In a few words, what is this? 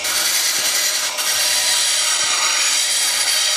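bench grinder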